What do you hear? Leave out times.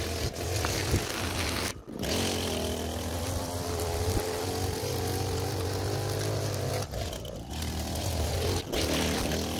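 String trimmer running and cutting grass and weeds along a walkway edge, its motor pitch rising and falling.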